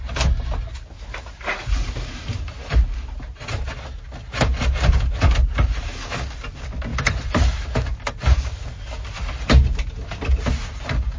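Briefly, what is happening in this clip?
Scattered clicks, taps and knocks of hands working loose the gauge cluster and its bezel in a 1972 Chevy pickup's dashboard, over a low rumble.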